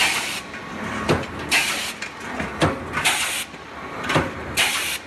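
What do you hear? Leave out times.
Mechanical double-action power press running continuously through blank-and-draw strokes.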